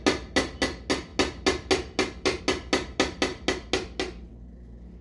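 A fast, even series of sharp taps or knocks, about four a second, which stops after about four seconds.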